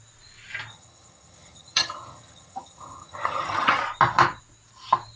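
Metal spoon and ceramic plates knocking and scraping on a stone countertop: a few light clicks, a scraping rustle, then two sharp knocks about four seconds in.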